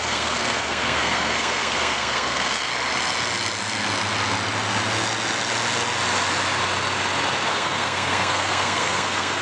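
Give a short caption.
Combine harvester engines running together in a dirt arena, a dense steady mechanical noise.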